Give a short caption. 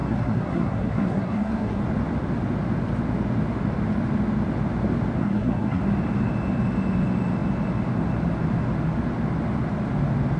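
Cabin noise inside a 700 Series Shinkansen car slowing into a station: a steady low rumble of the running train.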